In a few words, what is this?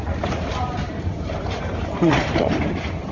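terminal ambience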